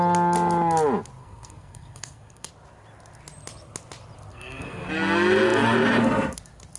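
Cattle mooing twice: a long call that ends about a second in, then a louder, rougher moo from about four and a half to six and a half seconds in. Faint scattered clicks sound between the calls.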